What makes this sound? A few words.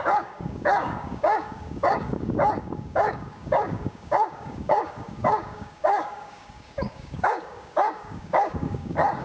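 dog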